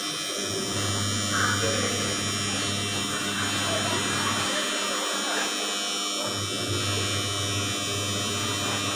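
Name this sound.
hum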